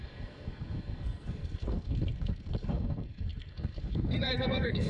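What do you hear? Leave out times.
Wind buffeting the microphone outdoors as a low, uneven rumble, with a few scattered faint clicks and knocks.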